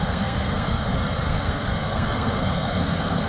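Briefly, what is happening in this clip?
CLAAS Lexion 580 combine harvester running under load while it cuts corn with an 8-row Geringhoff Rota Disc header: a steady drone of engine and threshing machinery with a high hiss on top. It grows gradually louder as the combine comes closer.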